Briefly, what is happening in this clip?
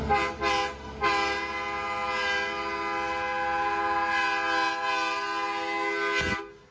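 Train horns fitted to semi trucks blowing.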